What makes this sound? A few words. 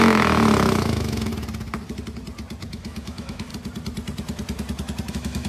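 motorcycle exhaust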